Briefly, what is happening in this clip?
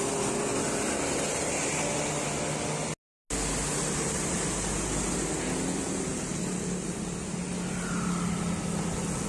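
Road traffic passing on a wet road, with tyres hissing throughout.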